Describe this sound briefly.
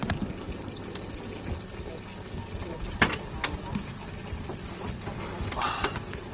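Steady background noise with several sharp clicks.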